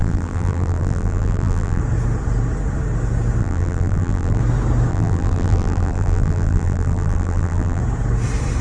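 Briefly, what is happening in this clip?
Steady low rumble of a car running, even in level throughout.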